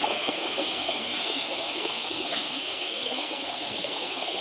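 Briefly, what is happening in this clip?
Small rocky stream running over stones, a steady rushing, with a few short sharp clicks on top of it.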